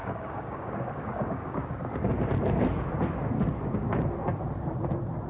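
Thunder: a deep rolling rumble that starts suddenly and grows louder about halfway through, with a run of sharp crackling cracks, then rumbles on.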